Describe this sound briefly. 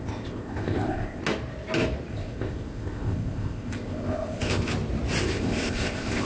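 A person chewing boiled beef tendon.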